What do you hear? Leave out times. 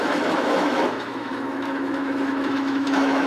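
Drill press running with a steady motor hum while a 5/8-inch twist drill bores through steel plate, the cutting noise changing in level a few times.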